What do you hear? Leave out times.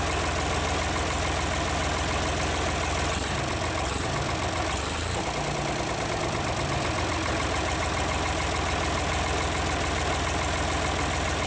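1966 Ford 4000's three-cylinder diesel engine running on its own, out of the tractor, at a steady idle.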